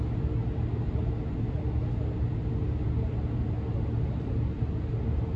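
Interior running noise of a JR Central 313 series 2300 subseries electric train with Toshiba IGBT-VVVF inverter drive: a steady low rumble of the wheels on the track, with two faint steady tones over it, running at an even speed.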